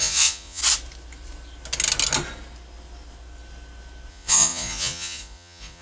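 Torque wrench being worked on the brake caliper bracket bolts: several sharp ratchet clicks in the first second, then one loud metallic clank about four and a half seconds in.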